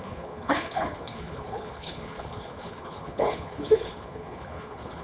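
Small dog making a few short, high whines, about four over several seconds, over a faint steady hum.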